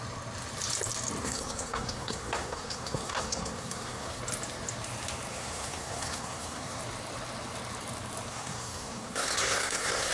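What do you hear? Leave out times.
Eggplant slices frying in hot oil in a skillet: a steady sizzle with scattered sharp clicks and pops.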